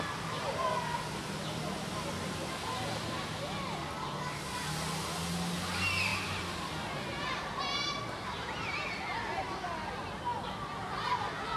昌隆國小, Xinzhuang Dist., New Taipei City - Next to primary school
Children and Next to primary school
Sony Hi-MD MZ-RH1+AKG c1000
New Taipei City, Taiwan, June 2011